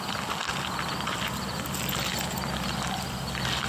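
Footsteps on a gravel path, a run of irregular short scuffs and crunches as a person walks a puppy on a leash, with a low steady hum underneath.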